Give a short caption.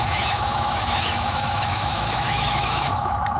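RC dump truck's electric motor and gearbox whining steadily as it drives in mud, with repeated bursts of hiss coming and going as the wheels churn through the mud.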